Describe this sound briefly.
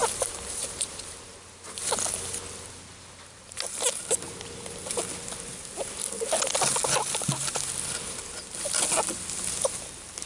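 Straw and rabbit-fur nest lining rustling and crackling as a hand parts it, in irregular clusters of small crackles, over a steady low hum.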